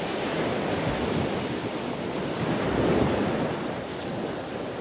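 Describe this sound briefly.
Ocean water noise.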